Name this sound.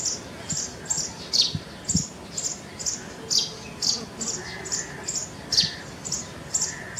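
sparrow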